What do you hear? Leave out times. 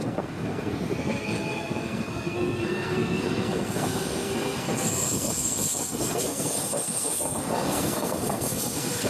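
Electric commuter train pulling away: the inverter and traction-motor whine rises steadily in pitch in several tones and grows louder as the train gathers speed.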